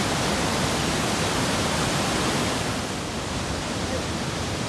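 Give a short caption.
Cascading waterfall.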